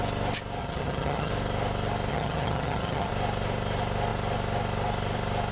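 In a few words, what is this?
hydraulic press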